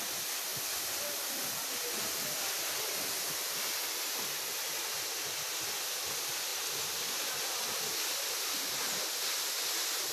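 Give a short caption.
Waterfall: a tall, thin fall of water dropping about 200 feet onto rocks and into a plunge pool, heard as a steady, unchanging rush of splashing water.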